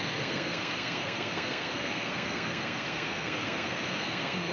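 Steady rushing of flowing river water, an even unbroken roar.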